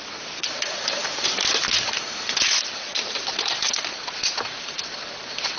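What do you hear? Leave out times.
Bars of hard salt soap being handled on a table.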